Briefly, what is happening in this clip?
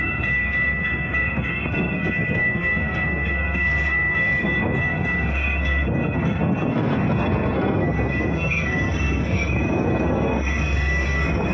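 Metra commuter train passing over a grade crossing.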